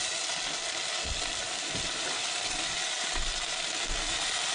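Food frying in a pot with onions and home-made tomato paste, a steady sizzle with no letup.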